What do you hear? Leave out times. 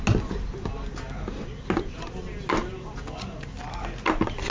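Small cardboard card boxes being handled and set down on a trading-card box.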